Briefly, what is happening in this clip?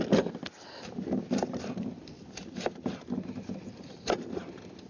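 Camp-kitchen handling sounds: metal dishes and utensils clinking and knocking at an outdoor table, with a knife cutting on a wooden board.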